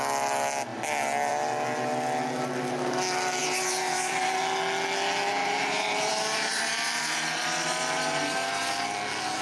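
Engines of classic cars lapping a race circuit, their notes climbing slowly as they accelerate out of a bend. There is a short break in the sound about half a second in.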